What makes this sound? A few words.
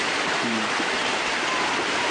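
background noise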